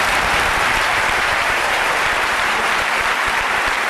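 A large audience applauding, steady and sustained.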